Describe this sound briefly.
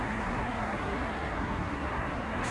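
Boeing 777-200 jet on final approach.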